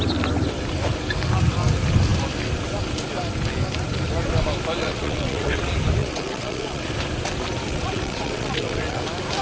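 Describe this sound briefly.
Indistinct voices of people talking, over an uneven low rumble.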